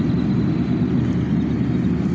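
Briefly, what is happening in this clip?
Steady low rumble of a running car heard from inside the cabin.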